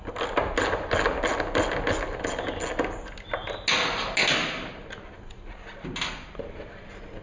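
Screwdriver backing self-tapping screws out of a plastic fuel tank to free the fuel tap: a run of quick light clicks, two sharper clicks about four seconds in, then a few scattered faint clicks.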